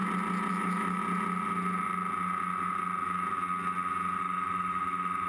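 Tricopter's electric motors and propellers running in flight, heard from the onboard camera: a steady high whine over a low pulsing drone.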